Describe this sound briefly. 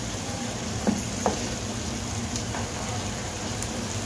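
Tomato and pepper sauce with beaten egg cooking in a frying pan with a steady sizzle. A wooden spatula stirring it knocks lightly against the pan several times.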